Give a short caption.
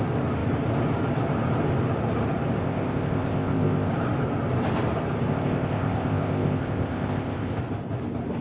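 Interior of a ZiU-682G trolleybus under way: the electric traction motor whines.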